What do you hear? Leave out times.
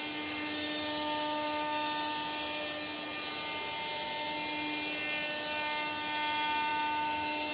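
Masterwood CNC machining center routing a birch wood blank: the router spindle runs with a steady whine of several held tones over continuous machining noise.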